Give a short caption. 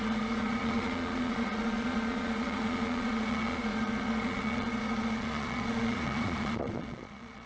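Cummins six-cylinder turbo diesel engine of a bucket truck running at a steady speed, with an even hum and whine.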